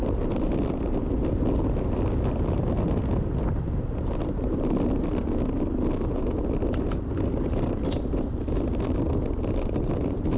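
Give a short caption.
Steady wind rushing over the microphone of a GoPro Hero 9 while riding a road bike: a constant low rumble.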